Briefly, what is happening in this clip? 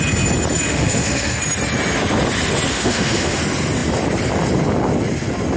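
Jet aircraft passing low overhead on landing approach: a loud rushing engine roar with a high turbine whine falling in pitch as it goes over.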